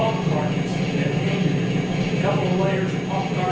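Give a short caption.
Engine-sound simulator in an electric RC T-6 Texan model, playing a recorded aircraft engine through its speaker as a steady low drone.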